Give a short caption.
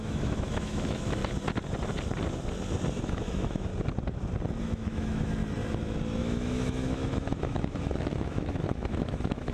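Onboard sound of a KTM motorcycle at road speed: steady wind rush over the microphone with the engine running underneath.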